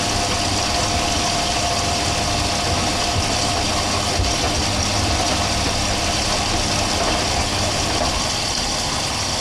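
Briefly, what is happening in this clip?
Hoover Quattro 1100 Autowasher front-loading washing machine tumbling wet laundry in water: a steady motor hum with water sloshing and scattered light knocks from the turning drum.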